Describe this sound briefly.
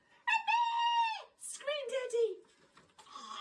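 A woman's voice making long, drawn-out wailing cries with short breathy sounds between them: mock crying, acted for a storybook reading.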